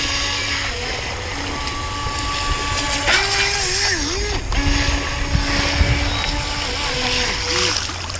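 Small electric RC jet boat running on the water: its motor and jet pump whine at steady pitches that drop out and come back at new pitches as the throttle is worked, wavering about three and a half seconds in, over the hiss of the jet's spray.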